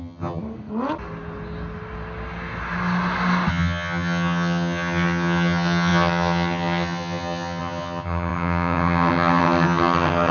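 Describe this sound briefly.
Porsche sports car engines driving past on a race track at speed, several in turn.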